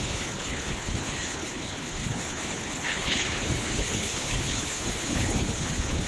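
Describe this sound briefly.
Strong typhoon wind buffeting the microphone over heavy storm waves breaking in the harbour, as a steady loud rush of noise.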